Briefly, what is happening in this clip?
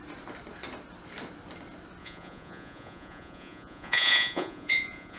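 Light handling taps.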